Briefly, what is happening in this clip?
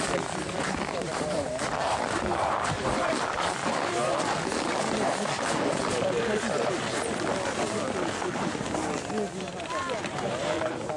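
Indistinct voices of several people talking and calling out at once, words unclear, with scattered clicks and knocks among them.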